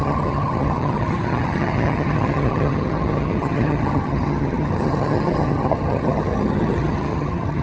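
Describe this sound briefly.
Street traffic: the steady rumble of passing and idling cars, with wind buffeting the microphone.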